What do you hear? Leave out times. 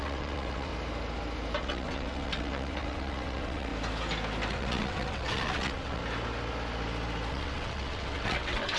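Diesel engines of a Bobcat T190 compact track loader and a mini excavator running steadily. Several sharp clanks of the excavator's bucket working broken concrete slabs are heard along the way.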